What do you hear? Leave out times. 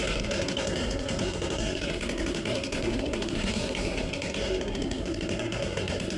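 Two-stroke chainsaw running at speed without a break.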